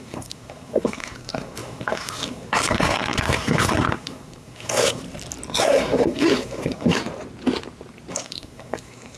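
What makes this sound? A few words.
chewing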